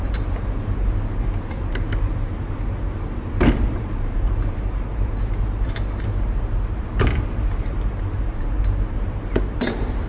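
Steady low background hum with a handful of sharp metal clicks and clinks as a spanner wrench is fitted to and turned on the collet nut of a milling tool holder clamped in a tightening fixture. The loudest click comes a little under three and a half seconds in, others about six and a half seconds in and twice near the end.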